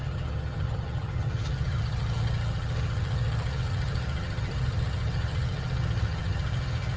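Engine of a Hud-Son Oscar 336 portable bandsaw mill idling steadily with a low even tone, cutting in abruptly a moment in.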